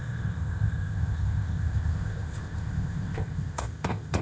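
Steady low machine-like hum, with a few light knocks and clicks near the end.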